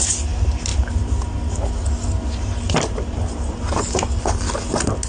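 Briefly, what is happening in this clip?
Paper bus timetable leaflets being handled and moved about, with faint, scattered rustles and soft clicks.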